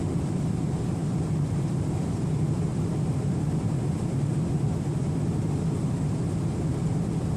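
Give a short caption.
Steady cabin noise inside a Boeing 777-300ER at cruise altitude: a dense, even low rumble of airflow and engines.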